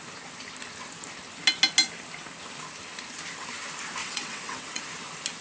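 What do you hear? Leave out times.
Food cooking in a metal pot over a crackling wood fire, stirred with chopsticks.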